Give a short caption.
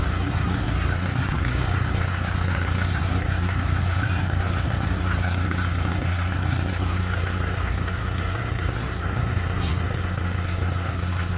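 Kubota L48 backhoe loader's four-cylinder diesel engine running steadily while its hydraulics swing and raise the backhoe boom and bucket.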